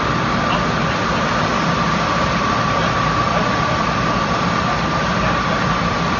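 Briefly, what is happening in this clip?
Electric inflation blowers running steadily, filling a giant inflatable.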